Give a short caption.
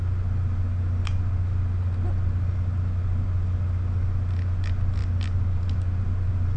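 Sony RX1R II and Fujifilm X-E4 camera controls being worked by hand.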